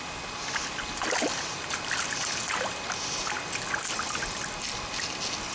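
A hooked brook trout splashing at the surface of a still pond: a flurry of irregular splashes starting about half a second in and dying down near the end.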